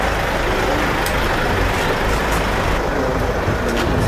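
Steady street traffic noise with a vehicle engine running, with a couple of light clicks.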